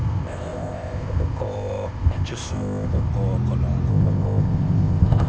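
Car interior while driving in city traffic: a steady low engine and road rumble. A low hum swells during the second half.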